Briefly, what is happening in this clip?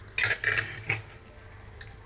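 Metal ladle stirring cooked rice in a pressure cooker, clinking and scraping against the pot.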